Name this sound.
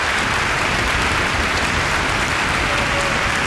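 applause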